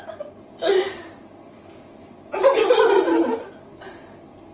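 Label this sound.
laughter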